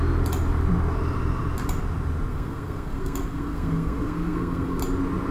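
Four sparse, short clicks of a computer mouse, each over a second apart, over quiet room tone.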